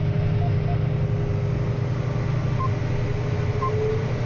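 John Deere tractor engine running steadily, heard from inside the cab, with a steady hum over it. Two short high beeps come about a second apart in the second half.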